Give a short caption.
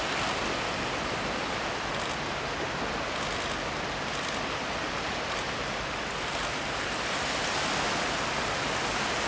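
Sea water washing over and around shore rocks: a steady rushing hiss of small waves that swells gently now and then.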